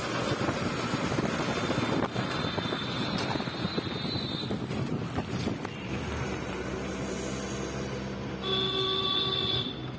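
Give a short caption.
Engine and road noise of a moving small vehicle heard from on board, with wind buffeting the microphone.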